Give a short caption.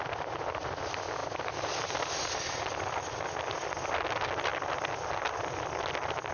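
Steady rush of road and wind noise inside a car's cabin while driving at speed along a highway.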